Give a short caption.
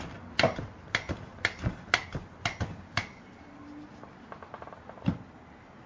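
A heavy meat pounder striking a beef steak on a wooden cutting board.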